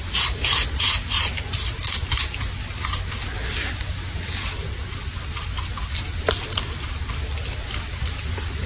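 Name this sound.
paintbrush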